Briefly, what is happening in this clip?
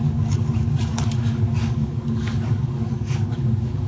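Kitten digging and scratching in a plastic litter box of granular litter: a quick, irregular patter of scratches and rattling grains over a steady low rumble.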